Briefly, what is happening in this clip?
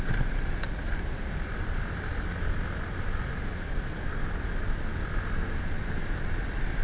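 A vehicle under way.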